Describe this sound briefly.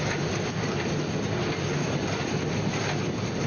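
Tractor engine running steadily under load with a Hisarlar square baler working behind it, picking up and baling ryegrass: a loud, continuous mechanical clatter heard from the tractor's cab.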